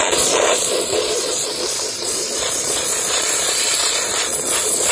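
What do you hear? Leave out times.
Harbor Freight hopper-fed blast gun spraying abrasive media with compressed air onto a painted cast iron base.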